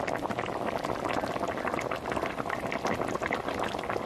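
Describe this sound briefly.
Thick fish curry bubbling at a boil in a clay pot, a dense crackle of small popping bubbles.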